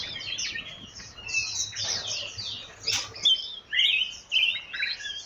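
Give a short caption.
Several small songbirds chirping and twittering together: a dense, overlapping chorus of quick high notes that comes in bursts with short lulls.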